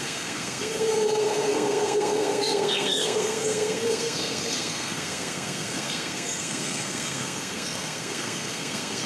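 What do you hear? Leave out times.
Rainforest ambience: a steady high insect drone under scattered bird chirps and calls.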